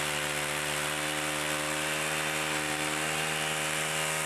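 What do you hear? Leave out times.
Stihl FS110 brushcutter's 4-MIX engine cold-started at −4 °F: a run of stiff pull-start strokes against high compression.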